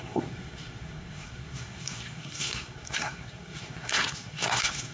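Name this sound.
leaves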